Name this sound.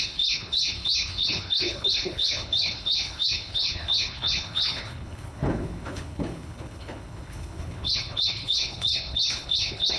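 bird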